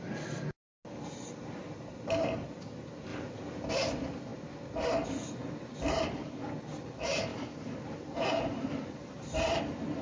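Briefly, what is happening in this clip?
Drum-type drain-cleaning machine feeding its cable into a clogged drain line.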